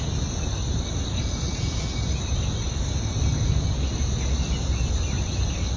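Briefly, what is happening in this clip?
A steady high insect chorus drones in two even bands throughout.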